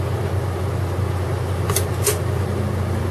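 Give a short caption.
Steady low background hum.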